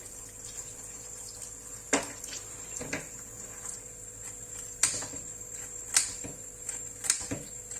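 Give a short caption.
Fish being cut into steaks and fillets with a knife.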